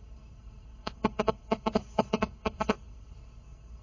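An animal giving a quick run of about a dozen short, pitched calls over about two seconds, starting about a second in.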